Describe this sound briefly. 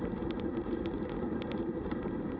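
Steady road and wind noise from a road bike rolling in a group ride.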